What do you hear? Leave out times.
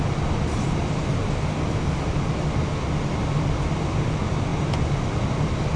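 Airbus A320 rolling out and turning off the runway at taxi speed, heard from inside the cockpit as a steady low noise that does not change.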